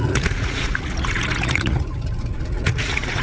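Jet boat running through whitewater rapids: a steady engine rumble mixed with rushing, splashing water.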